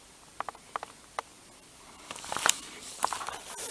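Scattered sharp clicks, then a louder burst of crackling and crunching about two and a half seconds in and again a little later, from dry twigs and forest-floor litter being disturbed.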